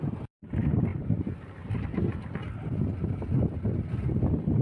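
Wind buffeting the phone's microphone in an uneven low rumble, broken by a brief cut to silence about half a second in.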